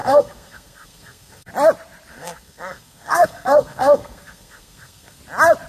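Squirrel dog barking treed at the foot of a tree: about eight short, ringing barks in clusters of one to three with pauses between, the bark that tells the hunter a squirrel is up the tree.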